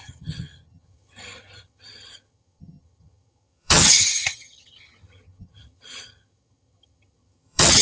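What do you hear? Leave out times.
Rifle shots.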